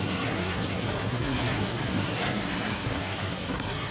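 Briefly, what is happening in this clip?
Loud, steady rush of wind and road noise from a vehicle travelling at speed along a highway, with a low, steady engine hum underneath.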